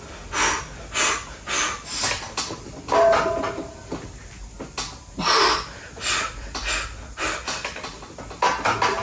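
A man's hard, rhythmic breathing through a set of bench presses: a short forceful exhale every half second or so, with two louder, strained ones about two and a half and five and a half seconds in. A few light clicks near the end.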